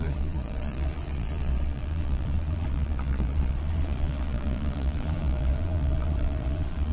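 Steady low rumble inside a car's cabin as it drives slowly over a rough, debris-strewn road, with tyre and road noise coming through the body.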